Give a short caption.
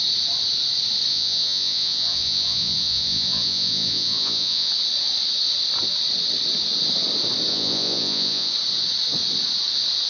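Steady insect chorus at dusk, crickets trilling in a continuous high-pitched drone without a break.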